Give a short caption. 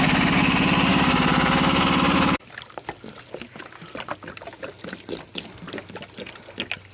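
Honda GX petrol engine of a portable band sawmill running steadily under load while sawing a cherry log, cut together in three stretches that jump abruptly in loudness.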